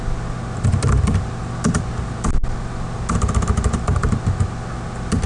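Typing on a computer keyboard: irregular clusters of key clicks. There is one brief, much louder bump about two seconds in.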